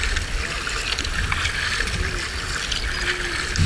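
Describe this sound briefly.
Kayak being paddled: paddle blades dipping and splashing.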